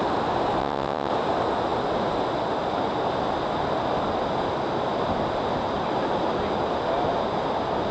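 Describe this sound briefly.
Close rushing of a mountain waterfall, white water pouring steadily over rocks.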